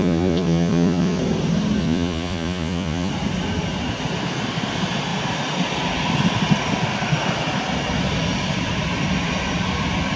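Airbus A320-214's two CFM56-5B jet engines running at low taxi thrust, a steady jet noise, as the airliner turns on the runway to line up for departure.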